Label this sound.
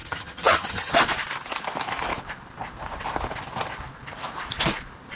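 pencil case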